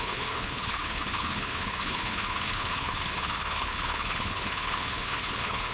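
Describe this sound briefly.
ProJack scissor jack running as it raises the rear of a dragster.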